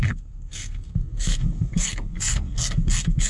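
Socket ratchet clicking in short repeated bursts, two or three a second, as it winds off the small rusty nut of a brake-hose retaining bracket, a nut that has come undone without snapping.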